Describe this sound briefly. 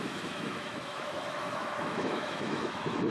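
Wind buffeting the microphone in loud, gusty rushes.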